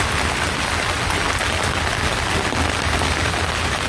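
Steady rain falling, with a few sharp drop taps standing out, two of them just under two and a half seconds in.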